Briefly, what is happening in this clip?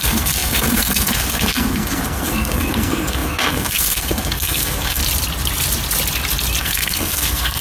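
Garden hose spraying water onto a car wheel and tyre, the water splashing and trickling off onto wet concrete.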